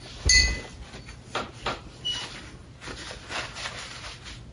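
A single sharp clink with a short ring, about half a second in, like a hard tool knocking against glass or metal, followed by faint light tapping and rustling.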